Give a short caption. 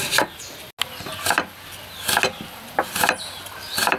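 Steel cleaver chopping carrot on a thick wooden chopping block.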